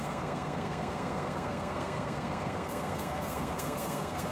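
Narrow-gauge diesel locomotive idling steadily with a low rumble. A few faint metallic clicks come in over it in the last second or two.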